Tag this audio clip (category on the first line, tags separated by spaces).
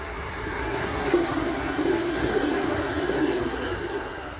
Soundscapes > Urban
field-recording railway Tram